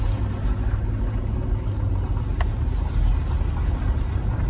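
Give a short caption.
Steady low rumble of a vehicle being driven on a gravel road, heard from inside the cabin: engine and tyre noise.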